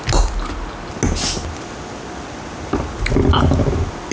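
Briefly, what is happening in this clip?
Eating and table-handling sounds: a metal fork clicks against a glass container a few times and knocks as it cuts into a soft cake, with dull bumps in between.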